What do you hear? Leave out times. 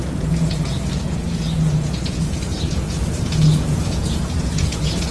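Water from a garden hose spraying against a brick wall and splashing onto a wet concrete floor.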